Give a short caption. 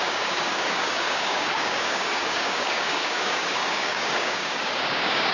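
Steady rushing of a waterfall, an even wash of noise with no distinct events.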